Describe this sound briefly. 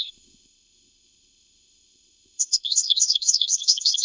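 European goldfinch singing in the Algerian Jijel (Jijli) style.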